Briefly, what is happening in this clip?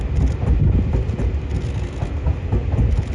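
Yellow Seibu electric train cars, a Shin-101 series set coupled with 2000 series cars, rolling along the track and passing close by, with wheel-on-rail running noise.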